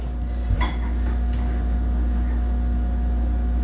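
Idle electric guitar rig humming steadily: a low mains hum with a faint higher buzz, and a faint tap about a second in.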